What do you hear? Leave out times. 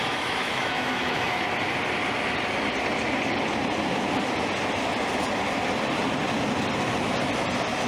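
BB 8500 electric locomotive and its rake of stainless-steel RRR regional coaches passing at speed.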